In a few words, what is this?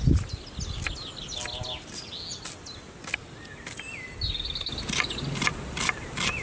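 knocking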